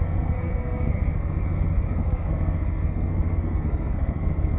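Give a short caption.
Tractor engine idling steadily, its pitch wavering slightly now and then.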